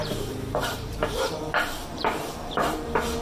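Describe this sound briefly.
Chopped vegetables scraped off a wooden cutting board into a glass salad bowl: irregular sharp taps and knocks of the board and utensil against each other and the bowl's rim, with soft scraping between them.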